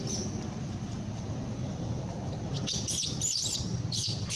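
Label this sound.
monkey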